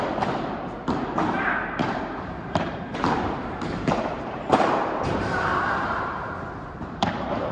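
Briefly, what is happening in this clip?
Padel rally: sharp knocks of rackets striking the ball and the ball bouncing off the court and walls, about a dozen hits at irregular intervals, each with a short echo.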